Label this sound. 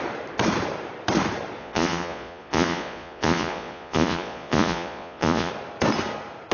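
rifle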